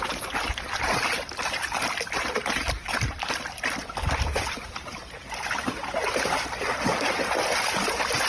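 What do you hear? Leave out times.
Several Akbash dogs wading through shallow water, a steady sloshing full of small irregular splashes, with a few brief low thumps.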